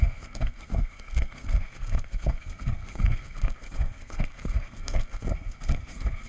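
Running footsteps on a gravel track, a steady rhythm of low thuds with some crunch, heard close through a body-worn camera that jolts with each stride.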